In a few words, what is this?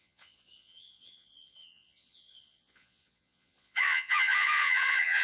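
rooster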